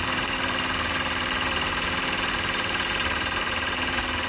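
JUKI MF-7523 three-needle coverstitch industrial sewing machine running steadily, stitching binding onto fabric with a fast, even mechanical rhythm.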